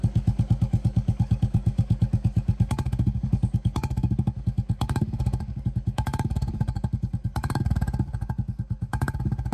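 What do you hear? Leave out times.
Royal Enfield Bullet 350's single-cylinder engine idling through an aftermarket Foldez Indori silencer, with an even, deep 'dug dug' exhaust beat. A few sharper, louder beats stand out here and there.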